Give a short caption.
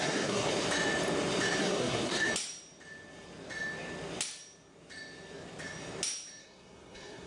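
Hammer blows on red-hot steel over an anvil: a steady run of light, ringing strikes.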